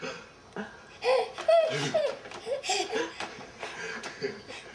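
Baby laughing in a string of short bursts, the pitch rising and falling, loudest in the first half.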